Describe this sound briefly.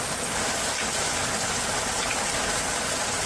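Sliced onions sizzling and crackling steadily in hot oil in a non-stick frying pan as they fry down to golden brown, with light scrapes of a silicone spatula stirring them.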